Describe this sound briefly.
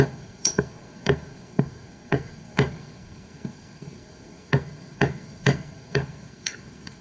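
Metal spoon clinking against the sides of a small ceramic cup while stirring melted chocolate.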